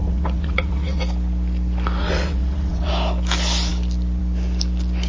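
Spicy ramen noodles slurped off chopsticks: three short, noisy slurps between about one and a half and three and a half seconds in, the last the loudest, after a few faint wet mouth clicks. A low, steady electrical hum runs underneath.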